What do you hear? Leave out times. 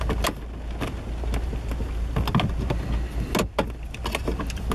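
Kenwood car stereo in its metal sleeve being worked out of the dashboard slot: irregular metallic clicks, knocks, scrapes and rattles.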